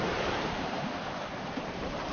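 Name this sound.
waves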